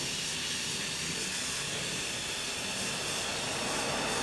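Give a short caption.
Battery-powered Tomy TrackMaster toy locomotive running on plastic track.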